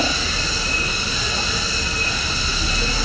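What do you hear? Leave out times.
Cicadas singing: a steady, high-pitched drone made of several unchanging tones.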